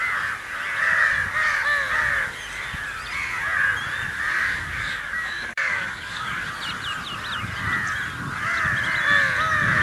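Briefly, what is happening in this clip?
A large flock of crows cawing, many overlapping calls at once in a continuous din.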